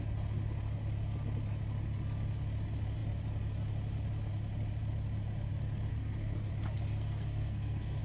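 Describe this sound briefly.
Heavy vehicles idling with a steady low rumble.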